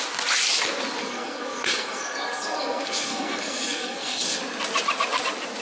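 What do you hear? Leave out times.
Bare feet stepping and shuffling on foam training mats as two people move through an aikido technique.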